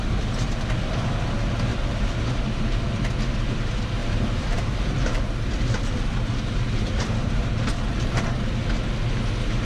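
John Deere tractor driving over cobblestones, heard from inside the cab: a steady low engine hum with scattered knocks and rattles as it jolts over the cobbles.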